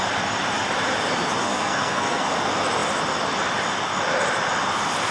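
Steady rushing noise with no distinct bangs or events.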